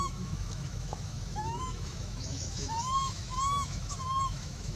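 An animal calling five times: short clear calls, each rising and then levelling off, about a third of a second long, three of them close together around the middle.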